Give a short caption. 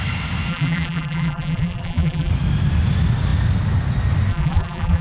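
Boeing 747 freighter's four jet engines during takeoff: a loud, deep, continuous rumble.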